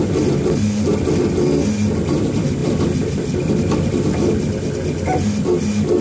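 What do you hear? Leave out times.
Stepper motors of a RepRap Prusa i3 3D printer driving the print head and bed through an empty test print.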